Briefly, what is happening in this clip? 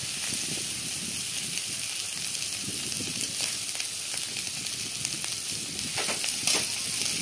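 Small shrimp frying in oil in a steel kadai with a steady sizzle, while a metal spatula scrapes the pan as they are stirred.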